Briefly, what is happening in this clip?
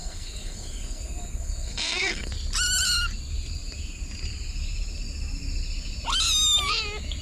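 Young kittens meowing.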